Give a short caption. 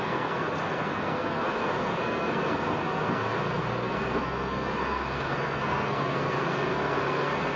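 Engine of a KiHa 200 diesel railcar pulling under power, heard from inside the cabin over the rail and running noise.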